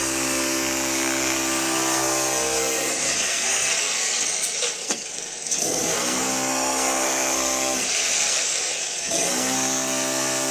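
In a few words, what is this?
rotary hammer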